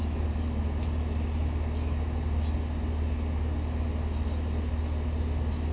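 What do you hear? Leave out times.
Steady low drone of a running machine.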